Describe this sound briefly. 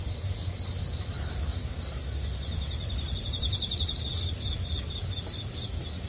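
Chorus of grass insects singing steadily at a high pitch.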